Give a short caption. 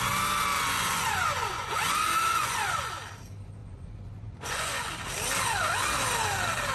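Electric drill boring into a wooden handle, its motor whine rising and falling in pitch as the trigger is worked.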